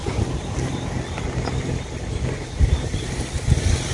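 Wind buffeting the microphone outdoors: an uneven low rumble that comes and goes, with a faint hiss above it.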